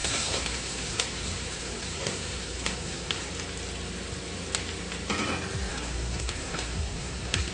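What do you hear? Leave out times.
Diced onion sizzling in hot oil in a wok, with a few light clicks and scrapes from a spatula stirring it. The onion is at the early sauté stage, being cooked until translucent.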